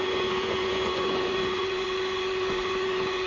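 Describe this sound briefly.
Handheld electric mixer running steadily, its beaters whipping a tub of thick body cream.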